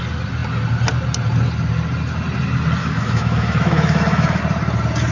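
A motor vehicle engine idling steadily, with two light clicks about a second in.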